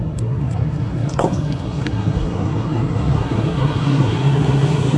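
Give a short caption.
Clicks and knocks of a largemouth bass being unhooked from a chatterbait on a boat deck, with the lure and rods rattling.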